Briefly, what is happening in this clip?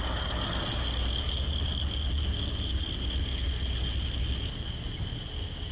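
Insects droning in one steady high-pitched whine over a continuous low rumble.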